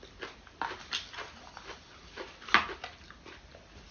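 A man chewing a mouthful of food close to the microphone: faint, scattered wet mouth clicks and smacks, the sharpest about three-quarters of the way through.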